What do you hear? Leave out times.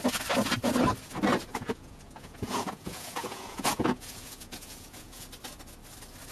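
Light clicks and knocks of objects being handled, in several short clusters with quiet gaps between.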